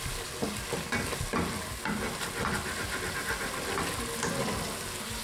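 Wooden spoon stirring and scraping a thick frying paste of meat, onions and tomato puree around a stainless steel pot, over a steady sizzle, with irregular scrapes and light knocks against the pot.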